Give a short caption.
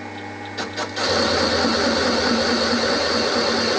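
Milling machine spindle running with a 24mm end mill.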